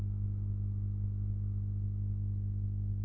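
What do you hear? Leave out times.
Steady low electrical hum with a strong, even buzzing tone, unchanging throughout.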